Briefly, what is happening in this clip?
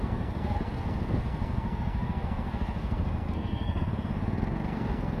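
Yamaha XT660Z Ténéré's single-cylinder engine running at low road speed, a steady low rumble mixed with wind noise on the helmet-mounted camera's microphone.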